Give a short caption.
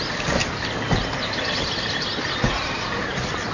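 Small birds chirping in quick repeated twitters over faint outdoor ambience.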